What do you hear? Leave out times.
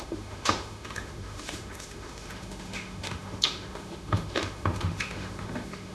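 Close-up eating sounds of a man eating fried chicken with his hands: chewing, lip-smacking and short wet clicks of mouth and fingers, scattered irregularly.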